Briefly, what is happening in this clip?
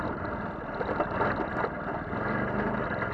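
Off-road buggy engine running under throttle, heard from on board as it drives over rough dirt tracks.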